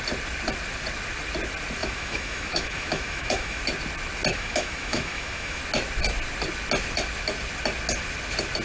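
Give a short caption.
Small irregular clicks and taps as bleeder-line fittings and tubing are handled and fitted onto a brake master cylinder held in a bench vise, over a steady background hum.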